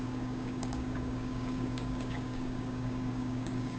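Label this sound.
computer mouse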